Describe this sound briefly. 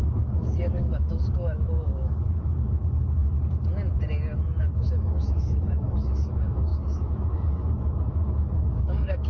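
Steady low rumble of road and engine noise inside a moving car's cabin, with a woman's voice talking faintly over it.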